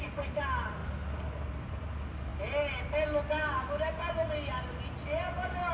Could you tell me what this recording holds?
Sound effects > Human sounds and actions
Street Vendor of Pizza in Palermo (Sfincionaro)
Sfincionaro - Street Vendor of Sfincione Pizza in Palermo with his iconic Apecar and megaphone
Street, Pizza, italy, traditional, Field-recording, Sfincione, Palermo, sfincionaro, megaphone, Vendor